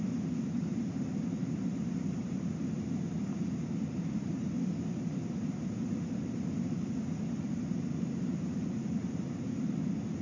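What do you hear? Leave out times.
Steady low rushing noise of river water running past the bank, even and unbroken.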